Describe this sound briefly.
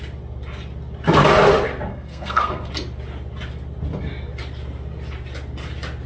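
Kitchen clean-up.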